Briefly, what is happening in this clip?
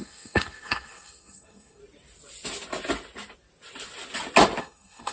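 Sewing supplies being handled and moved about: a few separate knocks and light rustling, with one sharp knock.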